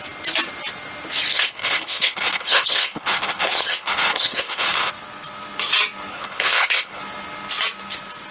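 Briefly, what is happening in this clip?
About a dozen short scraping or rubbing strokes at uneven intervals.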